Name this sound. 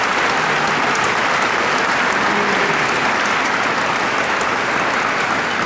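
applause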